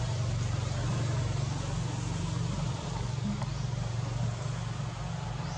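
Steady low drone of a running engine under an even outdoor hiss.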